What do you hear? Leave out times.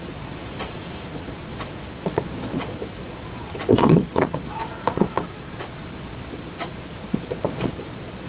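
Bar of handmade soap being slid and turned on a wooden soap planer, shaving against its blade: scattered light ticks and taps of the bar on the wooden board.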